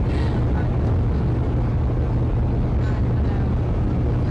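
Car cabin at highway speed: a loud, steady low rumble of road and engine noise.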